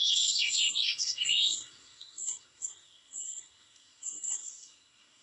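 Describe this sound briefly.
Birdsong.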